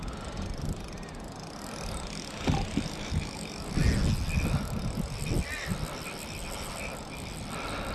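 Spinning reel being cranked, a soft gear whir with small clicks, under wind buffeting the microphone in irregular gusts, the gusts loudest about two and a half to five and a half seconds in.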